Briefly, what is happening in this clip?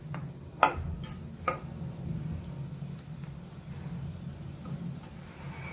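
A spoon stirring masala frying with butter in a pan, knocking against the pan a few times.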